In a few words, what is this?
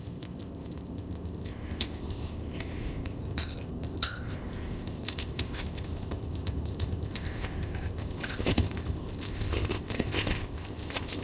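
ambience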